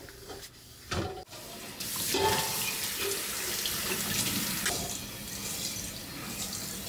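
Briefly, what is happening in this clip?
Tap water running into a stainless steel sink while a stainless steel pot, its lid and a steamer insert are scrubbed and rinsed, with metal knocks and clanks against the sink.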